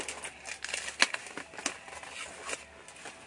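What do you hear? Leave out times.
Handling noises: soft rustling and scattered sharp clicks and taps as objects and packaging are moved about.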